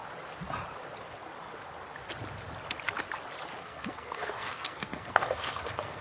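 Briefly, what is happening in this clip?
Gila River running steadily over a shallow rocky riffle.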